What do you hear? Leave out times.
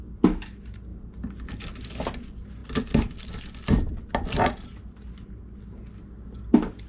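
Copper windings being pried and pulled out of a steel electric motor stator with pliers: irregular metallic clinks and knocks as the pliers strike the stator, between stretches of scraping and tearing as the wire and its varnished insulation are dragged free.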